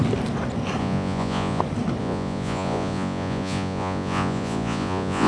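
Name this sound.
horse hooves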